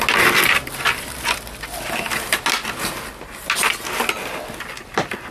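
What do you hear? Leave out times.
Dry stalks and woven split-bamboo rustling and scraping as the rim of a hand-woven winnowing basket is bound.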